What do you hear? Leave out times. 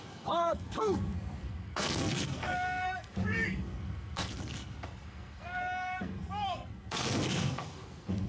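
Artillery bombardment.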